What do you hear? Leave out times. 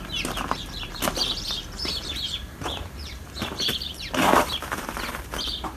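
Birds chirping repeatedly in short high calls.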